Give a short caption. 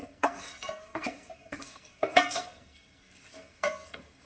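Wooden spoon scraping and knocking against a steel basin as sliced potato, carrot and beetroot sticks are tipped out into a pot: a run of irregular knocks and clatters, the louder ones with a short metallic ring.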